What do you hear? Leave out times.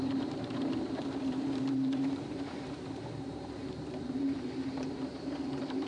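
Wind and heavy rain of a thunderstorm heard from indoors through a window.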